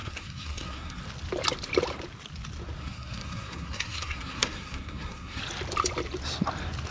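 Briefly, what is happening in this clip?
Hands picking small live baitfish (greenies) out of a nylon cast net on rocks: scattered light clicks and rustles of the mesh and fish, over a low steady background noise.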